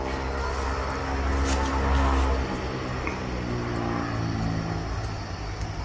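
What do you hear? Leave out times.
Insects buzzing and chirring in riverside woodland, faint and steady.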